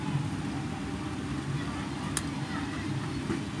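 Steady low background hum with one sharp click about two and a half seconds in, as a phone circuit board is handled on a bench.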